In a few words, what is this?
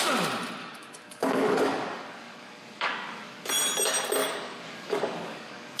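impact wrench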